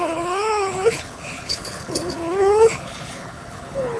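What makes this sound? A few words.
child crying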